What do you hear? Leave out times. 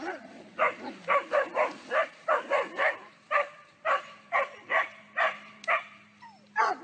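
Dogs barking in rapid runs at a kangaroo.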